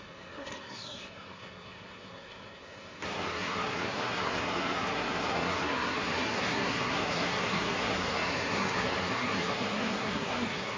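John Deere 4640 tractor's six-cylinder diesel engine running steadily while pulling a round baler. It comes in suddenly about three seconds in, after a much fainter first stretch.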